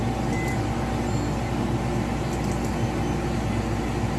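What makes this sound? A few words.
hum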